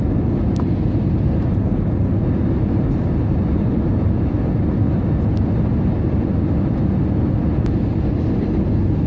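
Airbus A320 cabin noise: a steady, low rumble of engines and airflow heard from inside the cabin, with a few faint clicks.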